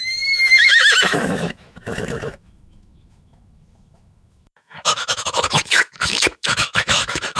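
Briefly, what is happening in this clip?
A run of different animal calls.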